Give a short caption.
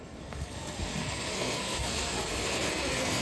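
Ground firework fountains, several tubes set in a cardboard box, spraying sparks with a steady hiss.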